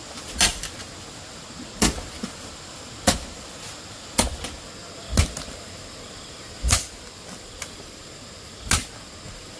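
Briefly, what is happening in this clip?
A hoe blade chopping into hard earth.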